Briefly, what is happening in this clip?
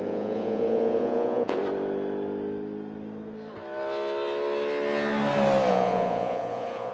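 V8 touring-car race engines accelerating hard past at full throttle, several cars one after another. The revs climb in long rising sweeps, broken by a few sharp cracks.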